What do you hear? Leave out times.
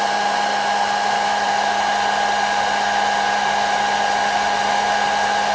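Hair dryer running steadily: an even rush of blown air with a constant motor whine and a low hum underneath, unchanging throughout.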